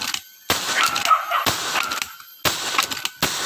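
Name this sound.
dog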